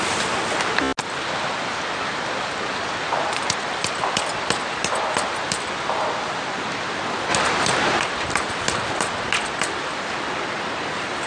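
A hand-held stone pounding thuthuvalai (climbing brinjal) leaves against a granite rock to crush them, in two runs of sharp taps at about three a second.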